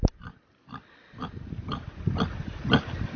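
A pig giving a run of short, repeated grunts, about three or four a second, that starts about a second in. A single sharp click comes shortly after the start, followed by a brief near-silent gap.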